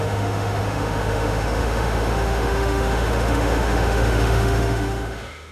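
Skid steer engine running steadily, fading out near the end.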